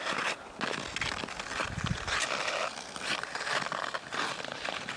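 Ice skate blades scraping and clicking on frozen lake ice: an irregular run of short scrapes and sharp ticks, with a brief low rumble about two seconds in.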